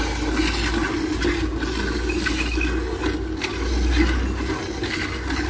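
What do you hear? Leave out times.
Milk squirting in streams from a water buffalo's teats into a steel bucket of frothy milk during hand milking, squirt after squirt.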